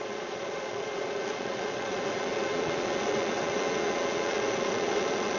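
Excel vertical CNC mill running an adaptive toolpath: a steady whir with a held whine, growing slightly louder over the few seconds.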